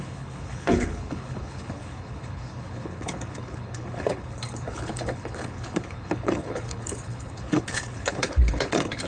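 Scattered metallic clicks and knocks as a rescuer handles a pneumatic trench shore, with a knock about a second in and the loudest clatter and a low thump near the end, over a steady low engine hum.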